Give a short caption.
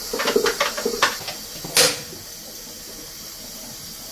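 Plastic clicks as a filter is fitted into a Roborock robot vacuum's clear dustbin.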